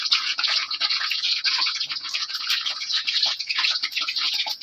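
A hand working hot milk into rice flour and wheat flour in a steel bowl: a dense, irregular patter of small wet squishing clicks as the batter is mixed.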